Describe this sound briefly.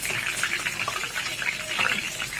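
Hot oil in a deep-frying pan sizzling and crackling steadily, with a dense patter of small pops.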